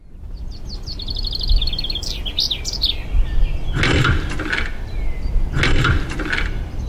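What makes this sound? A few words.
bird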